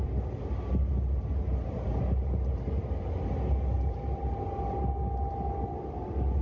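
Loud, continuous low rumble that swells unevenly about once a second, under a noisy haze, with a thin high tone that comes and goes.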